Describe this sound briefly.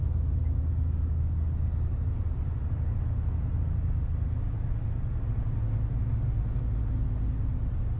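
Heavy truck's diesel engine running steadily at cruising speed, heard inside the cab as a constant low drone mixed with road noise.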